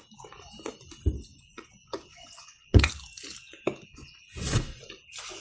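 Close-miked chewing and mouth sounds of eating smoked chicken pulled apart by hand, with scattered small clicks and soft thuds. One sharp knock about three seconds in is the loudest sound.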